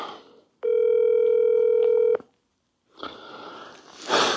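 Telephone ringback tone on an outgoing call: one steady ring of about a second and a half. A soft breathy rushing noise follows near the end.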